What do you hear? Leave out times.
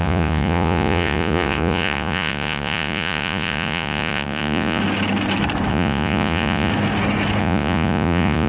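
BMW G310R's single-cylinder engine running under way.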